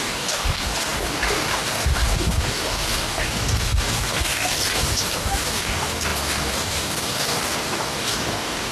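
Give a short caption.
Lake water splashing and trickling as a wire-mesh crayfish trap is hauled up through the shallows by its rope.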